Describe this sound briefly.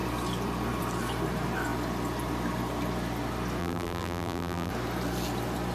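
Aquarium air stones bubbling steadily in the tanks, over a constant low hum.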